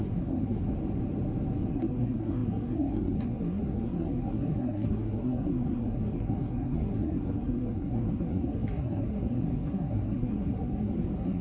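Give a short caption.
Steady cabin roar of a Boeing 767-300ER on approach, heard inside the cabin beside the wing and engine. The jet engine and airflow make a deep, even rumble with a faint steady hum running through it.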